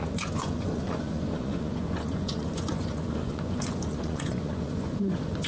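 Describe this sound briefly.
Close-miked chewing and mouth sounds of people eating stewed beef and rice by hand.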